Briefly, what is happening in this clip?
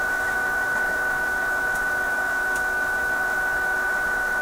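Spindle motor of a hobby CNC router running at a constant speed with a steady high whine while the machine sits idle and does not cut. Faint scattered high ticks are heard now and then.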